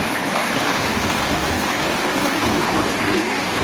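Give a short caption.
Shallow stream water running over rocks, a steady rushing without break.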